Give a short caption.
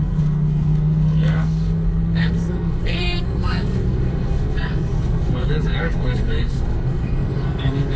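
Steady low drone of a moving car's engine and tyres heard from inside the cabin, with faint snatches of voices over it.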